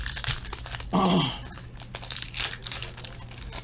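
Foil trading-card pack crinkling and tearing as it is opened by hand, with a short low voice sound about a second in.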